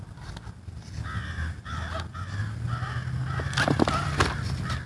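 Crows cawing repeatedly in short harsh calls, with a few sharp knocks and clicks about three and a half seconds in.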